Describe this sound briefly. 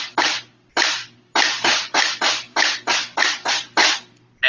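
Snare drum played with sticks: a steady run of sharp strokes in sixteenth- and eighth-note rhythms, grouped into short phrases with brief gaps, working through a check pattern alternating with written rhythm lines.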